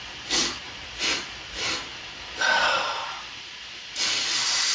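A man sniffing the air to pick up a scent: three quick sniffs, a louder, deeper sniff, then a long breath lasting about a second and a half.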